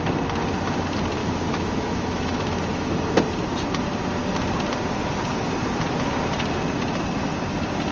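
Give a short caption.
Steady road noise inside a moving vehicle's cab on a wet highway: a low engine drone under a constant hiss of tyres on wet pavement.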